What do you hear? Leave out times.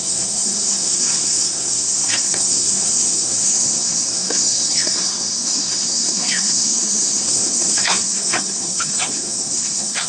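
Steady high-pitched chorus of insects droning throughout.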